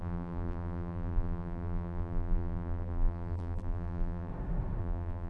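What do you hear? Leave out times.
Steady cabin noise of a 2020 Lexus ES 350 driving at highway speed, heard from the driver's seat: a constant low tyre and road rumble with some wind, easing slightly as the car slows.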